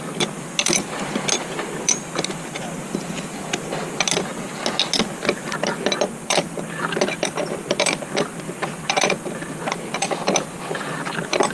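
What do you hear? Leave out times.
Irregular metallic clicks and clinks of a tree climber's carabiners and rope hardware being handled.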